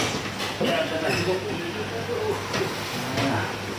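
Indistinct low voices with a few short, sharp knocks and rustles, the loudest knock near the end, as a leg is handled on a treatment bed.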